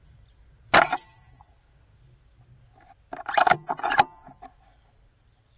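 A single shot from a .22 Brocock Sniper XR Magnum pre-charged pneumatic air rifle, a sharp crack about a second in, followed from about three and a half seconds in by a cluster of clicks and clatter.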